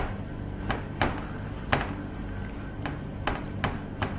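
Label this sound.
raw chicken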